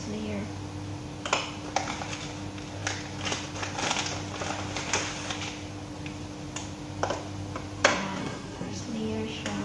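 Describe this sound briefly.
Graham crackers being laid by hand into a plastic food container: scattered light clicks and taps, over a steady low hum.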